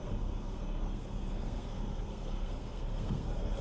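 Steady low rumble of car cabin noise, heard from inside a car with its engine running.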